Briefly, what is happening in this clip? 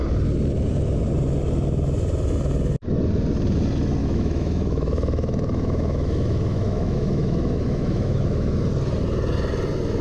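Motorcycle engine running while riding over a rough dirt track, heard from the rider's position.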